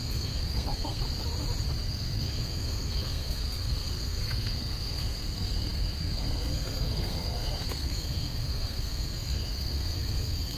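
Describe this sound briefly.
Steady, high-pitched drone of crickets and other insects, with faint calls of red junglefowl now and then.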